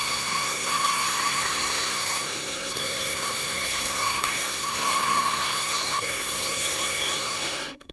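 A bandsaw running and cutting through a slab of epoxy micarta made from layered cashmere wool: a steady screeching whine of blade on resin over a hiss. It cuts off suddenly at the end.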